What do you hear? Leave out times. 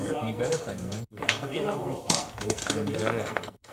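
Voices talking, broken by sharp clicks and clatter of dice and checkers on a backgammon board.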